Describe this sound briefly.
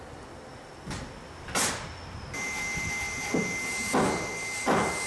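Construction-site work noise: a few sharp knocks.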